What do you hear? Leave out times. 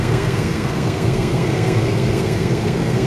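Car engine running, a steady low rumble heard from inside the cabin.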